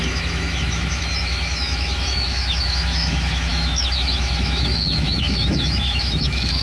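Class 47 diesel locomotive's Sulzer twelve-cylinder engine droning steadily as the train draws away. Many quick bird chirps over the top.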